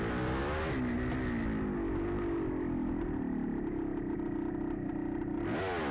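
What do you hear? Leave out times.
1982 Yamaha IT465's 465 cc two-stroke single-cylinder engine running under throttle on a dirt trail.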